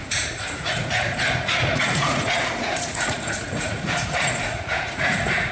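Footsteps walking down a hallway: a run of irregular knocks, two or three a second.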